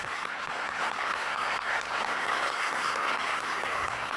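Audience applause: a dense patter of many hands clapping, with one person's sharp claps standing out close by at about five a second.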